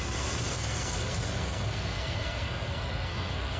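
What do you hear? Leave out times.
Jet aircraft engines.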